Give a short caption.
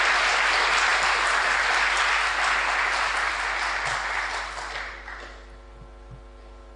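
Audience applauding.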